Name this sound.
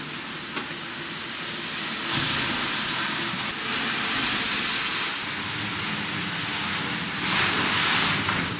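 suction excavator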